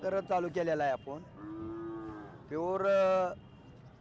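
Cattle mooing: a few drawn-out moos, one lower and steady, the loudest about three seconds in.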